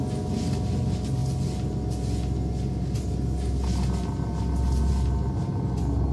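Low rumbling drone of a horror film's soundtrack, with faint sustained tones above it; it swells slightly about four and a half seconds in.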